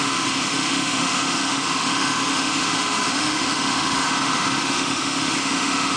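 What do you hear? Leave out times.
MG Midget race car's four-cylinder engine running at a steady speed while strapped down on a rolling road; loud and unchanging throughout.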